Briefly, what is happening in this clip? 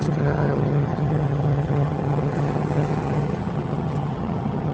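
Steady low road and engine rumble of a car driving, heard from inside the cabin.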